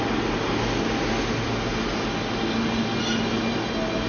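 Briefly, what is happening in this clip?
R160B subway train running along the platform with a steady loud rumble of wheels on rail, slowing to a stop.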